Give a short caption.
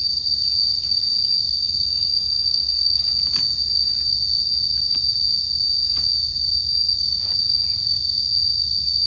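Steady, high-pitched chorus of insects, with an occasional faint click or knock.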